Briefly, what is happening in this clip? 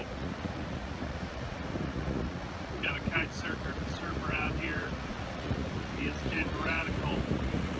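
Wind buffeting the microphone over the steady rush of breaking surf.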